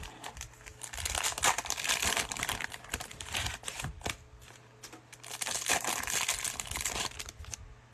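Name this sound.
plastic wrapper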